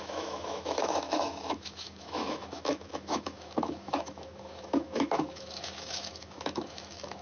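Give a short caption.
Green masking tape being peeled off a painted model's surface in short, irregular pulls, faint rips and crackles, with crinkling as the loose tape crumples.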